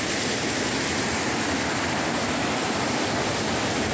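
Steady, even rush of water tumbling down the cascades and rocky creek.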